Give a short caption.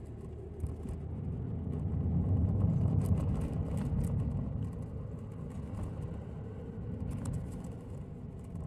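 Car interior driving noise: engine and tyre rumble heard from inside the cabin, its loudness rising and falling a few times.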